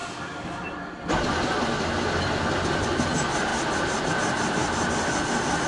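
Metal lathe switched on about a second in, then running steadily with its chuck spinning a steel gear, a mechanical rumble with a thin steady whine over it.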